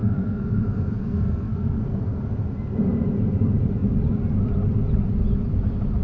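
Low, rumbling drone with several held tones underneath, laid under a title card as an ominous soundtrack; it swells again about three seconds in and slowly grows louder.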